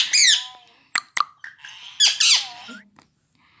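Indian ringneck parrot giving short, high-pitched squeaky calls: a burst at the start and another about two seconds in, with two sharp clicks between them.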